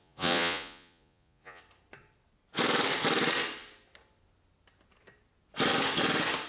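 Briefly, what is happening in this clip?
Impact wrench running the lug nuts tight on a car wheel being refitted.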